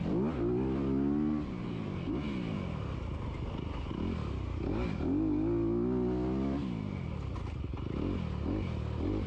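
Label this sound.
dirt bike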